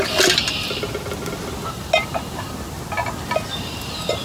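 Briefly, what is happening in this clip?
Metal camp cookware clinking and knocking as it is handled: a handful of separate knocks.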